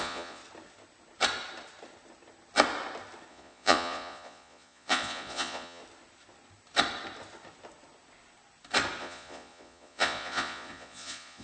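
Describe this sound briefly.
Swamp Rat Rodent Solution knife chopping through 1/4-inch sisal rope into a wooden board.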